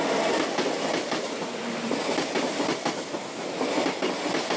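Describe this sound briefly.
SBB ICN tilting electric train (RABDe 500) rolling past along the platform, its wheels clicking over the rail joints.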